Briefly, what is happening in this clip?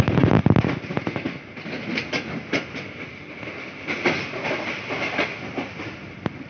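Passenger train running at speed, its wheels clacking over the rail joints.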